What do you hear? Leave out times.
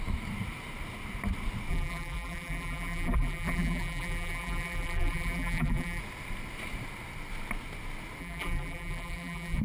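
Whitewater rapids rushing around a kayak, heard close up from the boat, with about six short sharp knocks spread through.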